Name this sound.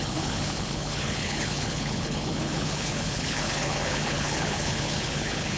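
water pump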